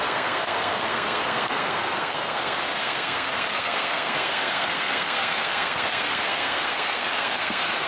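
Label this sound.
river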